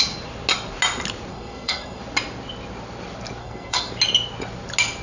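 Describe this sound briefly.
Metal spoon clinking and scraping against a small ceramic bowl: a series of short, sharp, irregularly spaced clinks.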